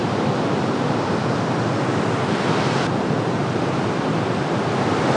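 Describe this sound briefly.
Ocean surf.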